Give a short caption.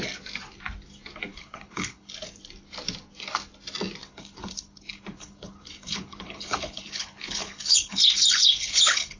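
Tree sparrows and a spotted dove pecking seed off a hard balcony ledge: rapid, irregular ticks and taps of beaks on grain and the surface.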